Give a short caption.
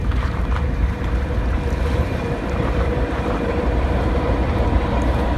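Wind buffeting the microphone with a steady low rumble, a faint steady hum underneath.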